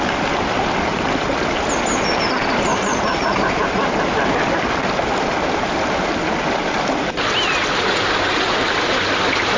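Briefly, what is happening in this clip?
Steady rush of flowing river water.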